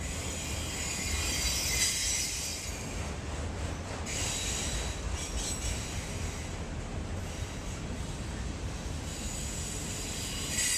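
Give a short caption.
Norfolk Southern freight cars rolling past close by, steel wheels rumbling steadily on the rail. Several bouts of high-pitched wheel squeal come and go.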